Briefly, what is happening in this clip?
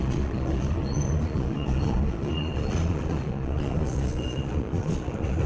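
R160A subway train running along the track, heard from inside the front car: a loud, steady rumble of wheels on rail. Short, high wheel squeals come and go, with scattered clacks.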